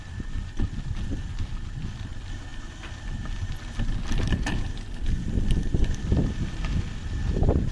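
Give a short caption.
Mountain bike riding down a rough dirt trail: wind buffeting the camera's microphone over the rumble of tyres on dirt and the bike rattling over bumps.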